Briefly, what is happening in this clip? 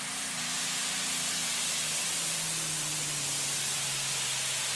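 Modified pulling tractor's engine running loud at full power while dragging the weight sled down the track.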